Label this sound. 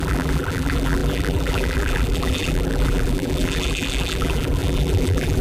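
fish splashing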